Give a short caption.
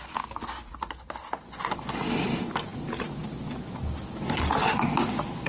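Close-miked chewing of chewy white bubble-tea pearls, which are made from seaweed and have a firm, jelly-like bite: irregular wet squishing and clicking in the mouth.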